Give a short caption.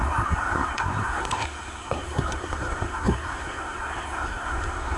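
Handling noise in a car's cargo area.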